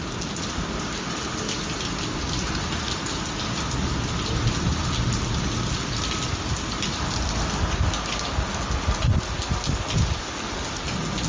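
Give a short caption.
Steady rain falling, with many sharp ticks of drops hitting nearby surfaces.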